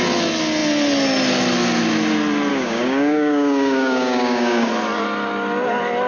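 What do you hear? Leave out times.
Several 1000cc superbikes racing, their engines revving up and down and overlapping as the bikes go through a corner and pass by, the pitch rising and falling again and again.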